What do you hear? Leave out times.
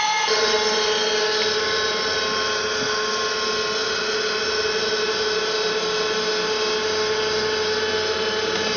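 Four 30-inch Windy Nation linear actuators, wired together, running in unison to lower a van bed platform: a steady electric-motor whine made of several tones.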